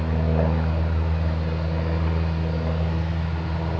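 Distant Airbus A320 jet engines running steadily: a low, even hum with a hiss over it.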